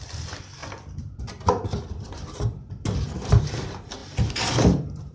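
Hands handling a cardboard laptop box, opening it and reaching inside: rustling and scraping of cardboard with a few knocks.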